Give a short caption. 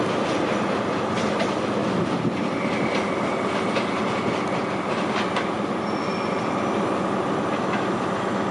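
An HST (InterCity 125) pulls out of the station. Its coaches' wheels rumble and clack over the rail joints.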